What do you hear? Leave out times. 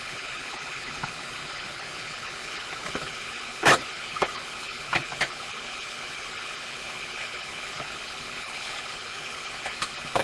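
A steady mechanical hum with a faint high whine throughout, under scattered sharp knocks and clanks of hand work on a bathtub surround and shower fittings being taken apart.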